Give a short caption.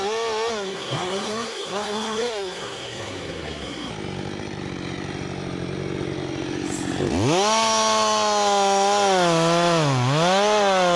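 Husqvarna 560XP two-stroke chainsaw cutting a felled tree.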